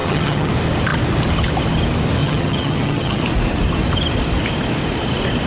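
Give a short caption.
Shallow river water flowing with a steady low rumble, under a constant high-pitched insect buzz and faint, regularly repeating chirps.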